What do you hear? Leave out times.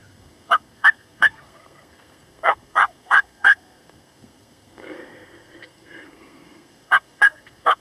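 Turkey yelping: loud, close, sharp notes in short runs of two to six.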